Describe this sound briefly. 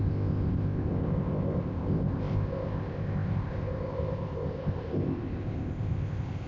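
Steady low rumbling noise.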